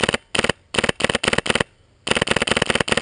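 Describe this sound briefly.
Polarstar-powered Magpul M4 airsoft gun firing.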